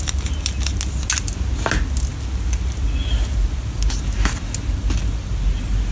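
Light handling sounds: a series of small clicks and taps as a plastic fountain pen and a glass ink bottle are set down and moved about on a paper-covered table. The two sharpest knocks come about one and two seconds in.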